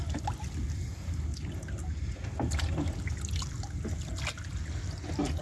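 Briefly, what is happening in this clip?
Water splashing and dripping as a wet fishing net is hauled by hand over a boat's side, with scattered small splashes and knocks over a low steady rumble.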